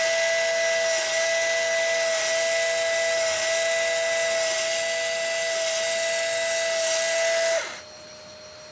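A motor in a Red Sea ReefBot alkalinity tester whining steadily with a hiss as the machine runs its syringe cycle. It cuts off suddenly about seven and a half seconds in, leaving only a faint steady hum.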